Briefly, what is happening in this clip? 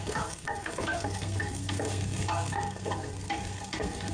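Okra, shallots and ginger sizzling in oil in a stainless steel pan while a spatula stirs them, scraping and clicking against the pan many times. They are being sautéed until the okra's sticky slime cooks off.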